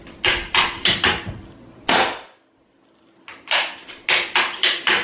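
Benjamin Armada .25 PCP air rifle with a carbon-fibre suppressor and a newly installed de-pinger: quick metallic clicks of the bolt action being worked, one sharp shot about two seconds in with a short ringing tail, then another run of about seven quick clicks as the action is cycled again.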